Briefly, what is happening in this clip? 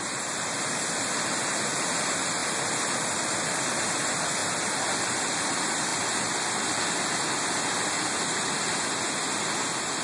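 Big Sioux River waterfall in high flood: heavy brown water pouring over rock ledges into churning white water, a steady loud rush without a break.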